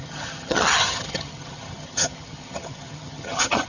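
Sharpie felt-tip marker writing on cardboard: a few short, faint scratchy strokes.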